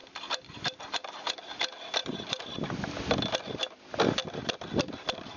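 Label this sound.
post driver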